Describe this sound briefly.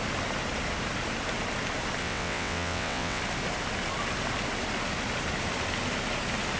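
Steady rushing of running water, even and unbroken, with a faint low hum of traffic under it at times.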